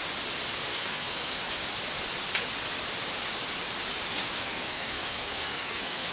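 Steady high-pitched insect chorus, an unbroken drone that does not vary in level. A faint click about two and a half seconds in.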